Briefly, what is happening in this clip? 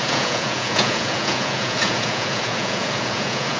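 Chinese cabbage sizzling in a pot on a gas hob and being stirred with a wooden spoon: a steady hiss that slowly grows quieter, with a few sharp knocks standing out.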